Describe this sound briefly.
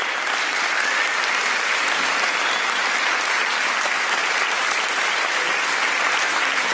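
Audience applauding steadily, with a few short cheering voices rising above the clapping.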